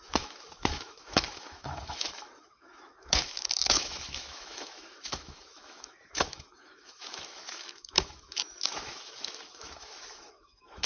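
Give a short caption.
A machete chopping at coconut palm frond stalks in the crown, with the dry fibrous frond bases cracking and tearing as they are hacked and pulled away. The strikes come at irregular intervals, a dozen or more.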